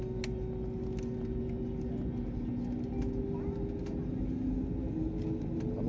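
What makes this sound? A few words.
jet engine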